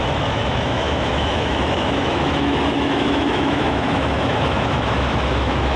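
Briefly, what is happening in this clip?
Steady expressway traffic noise: cars, vans and trucks passing at speed, with a low engine drone from heavy trucks.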